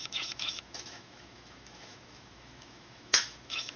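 Scissors snipping through wire-edged ribbon in a few short crisp cuts and rustles, then a single sharp click near the end.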